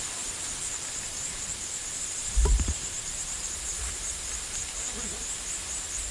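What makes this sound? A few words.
bow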